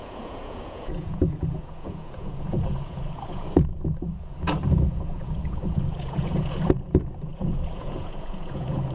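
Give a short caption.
Rushing river water and a steady low rumble around a canoe.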